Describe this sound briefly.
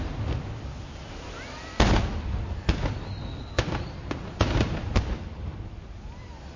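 Aerial fireworks shells bursting: about ten sharp booms at irregular intervals, each trailing off in a low rumble.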